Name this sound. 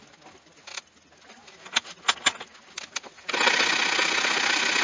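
file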